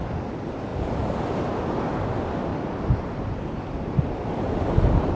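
Black Sea surf breaking and washing up a sandy beach, a steady rushing wash of whitecapped waves. Wind buffets the microphone with a few low thumps in the second half.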